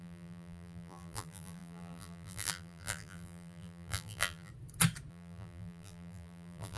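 Clear sticky tape being pulled from a desktop tape dispenser and torn off, with handling of a crinkly plastic pouch: a few short, scattered rips and snaps, the sharpest about four and a half seconds in.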